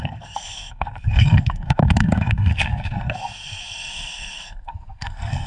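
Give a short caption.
Underwater sound of a scuba diver at work on a riverbed.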